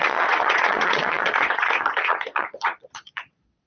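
Audience applauding, thinning out to a few scattered claps and stopping about three and a half seconds in.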